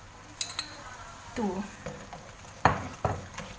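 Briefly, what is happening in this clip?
A metal spoon stirring chicken-feet stew in a wok, knocking against the pan.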